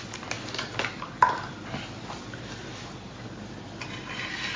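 A few light knocks and clicks of a loaf soap mold in its wire frame and small containers being handled on a granite countertop, the sharpest knock about one and a half seconds in, then soft rustling near the end.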